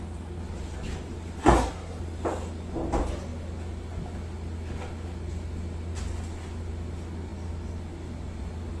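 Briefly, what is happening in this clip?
A few short knocks and thuds from pork being handled on a stainless-steel table.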